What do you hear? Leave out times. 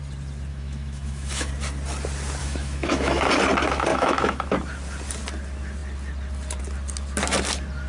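Close rustling and scraping of hands working jute twine around a small rubber tyre, over a steady low rumble.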